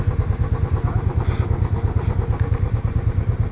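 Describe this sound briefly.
Royal Enfield motorcycle engine running steadily, its exhaust beating in a fast, even pulse.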